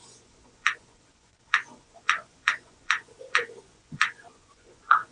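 Nine faint, sharp keystroke clicks at an uneven pace, from typing on an iPad Pro's on-screen glass keyboard.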